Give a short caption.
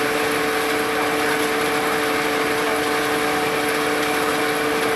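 Engine-driven field threshing machine running steadily while stalks of Job's tears are fed through it: a constant mechanical hum with a rushing rattle of stalks and grain passing through the drum.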